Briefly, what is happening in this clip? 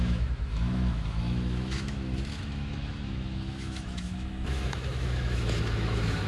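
Small Suzuki 4x4's engine revving up and down under load as it crawls up a steep dirt climb.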